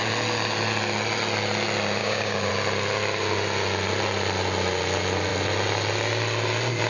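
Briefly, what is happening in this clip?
Turbocharged diesel engine of a modified Ford pulling tractor running flat out under full load as it drags the weight-transfer sled. The engine note holds steady the whole way.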